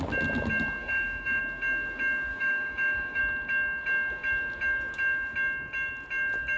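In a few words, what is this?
crossing bell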